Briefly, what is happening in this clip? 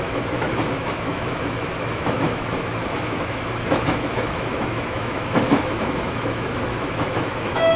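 Tobu 850 series electric train running along the line: a steady rumble of wheels on rail with occasional rail-joint clicks.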